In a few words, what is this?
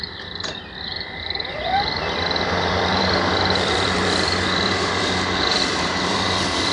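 frog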